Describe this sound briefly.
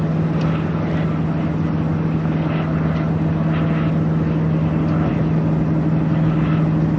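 Boat engine running steadily, a constant low drone with an even hum, heard from aboard the boat.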